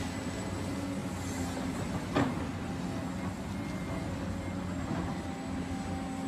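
Large Caterpillar 365C L hydraulic excavator's diesel engine running steadily while it digs, a low continuous drone, with a single sharp knock about two seconds in.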